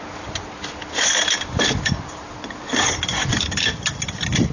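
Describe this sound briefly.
Metal sections of the Torn.Fu.b1's original rod antenna being handled and fitted together.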